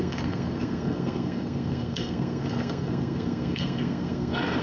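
Fingers picking through buttery crab legs and shrimp: faint wet squishing with a few sharp clicks of shell, over a faint steady hum.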